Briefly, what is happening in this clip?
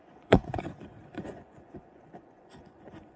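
Axe striking firewood to split it.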